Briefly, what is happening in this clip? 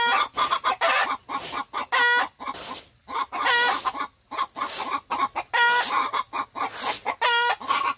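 A bonfire of dry thatch and bamboo debris burning with a steady rush, with a few faint high trills.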